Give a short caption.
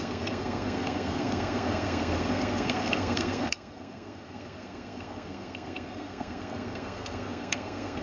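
A spanner clicking and tapping faintly against a bolt.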